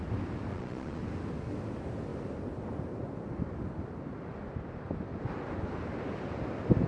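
Steady rushing wind noise buffeting the microphone, with a few short low thumps near the end.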